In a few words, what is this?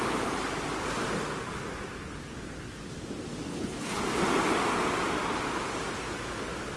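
ocean waves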